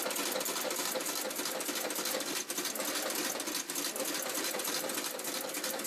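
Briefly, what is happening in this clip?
Hai Lan automatic incense-stick making machine running at speed: a fast, steady mechanical clatter of rapid, evenly repeating clicks as it feeds bamboo sticks through and presses incense paste around them.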